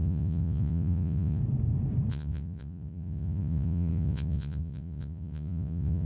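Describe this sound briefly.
Car engine and road noise heard from inside the cabin while driving.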